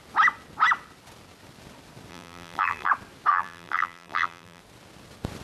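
A small dog yapping in short, high-pitched barks: three in quick succession at the start, then a run of five more about three seconds in.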